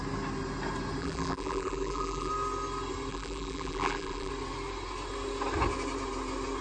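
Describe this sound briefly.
Side-loading garbage truck running steadily while its automated arm lifts, tips and lowers wheelie bins, with several clanks and bangs from the arm and bins.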